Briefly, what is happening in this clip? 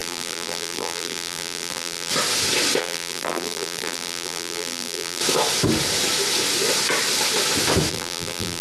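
Meat frying in a pan.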